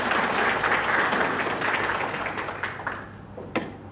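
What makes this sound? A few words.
audience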